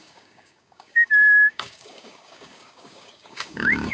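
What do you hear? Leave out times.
Dog whining.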